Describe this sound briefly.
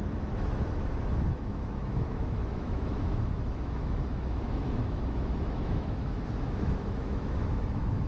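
Steady in-motion noise from a Jeep Trailhawk driving on a cleared winter road: a low rumble of tyres and road with a faint engine drone under it.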